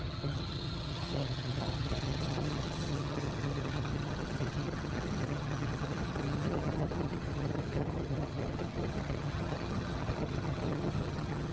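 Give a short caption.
Honda NC700X's parallel-twin engine running steadily on the move, mixed with heavy wind rumble on a bare, unshielded action-camera microphone.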